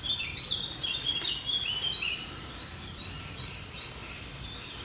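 A small songbird singing a long, fast run of short high notes that fades out about four seconds in, over a steady low outdoor background.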